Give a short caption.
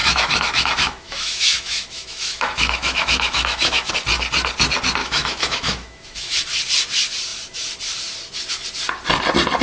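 Small finger plane shaving a carved wooden guitar top by hand.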